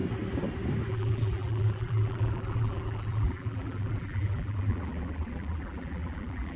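A vehicle engine running steadily with a low hum, which drops slightly in pitch about five seconds in.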